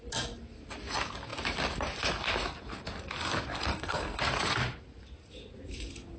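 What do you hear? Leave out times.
Hard plastic pens clicking and tapping as they are handled and set down on a tabletop, mixed with rustling of clear plastic packaging.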